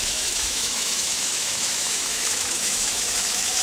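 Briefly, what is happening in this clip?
Ground-level fountain jets spraying water up from a channel in stone paving, with a steady hiss of spray and falling water.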